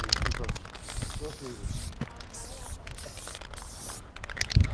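Aerosol spray paint can hissing in short on-and-off bursts as paint is sprayed onto a concrete wall. There is a dull thump near the end.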